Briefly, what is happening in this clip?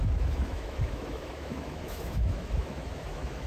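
Brown Mountain Creek's water rushing steadily.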